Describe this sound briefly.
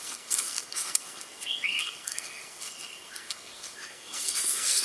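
Close-up eating by hand: wet lip-smacking and chewing clicks.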